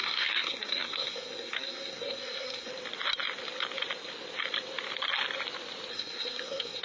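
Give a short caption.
Underwater clicking, crackling and rattling picked up by a fishing camera in its waterproof housing, with a faint steady hum underneath.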